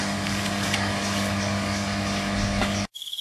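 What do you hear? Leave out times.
A steady low mechanical hum with water noise and a few light knocks.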